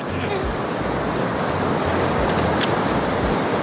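Steady surf and wind noise on an open beach, with wind rumbling on the microphone off and on and a few faint clicks.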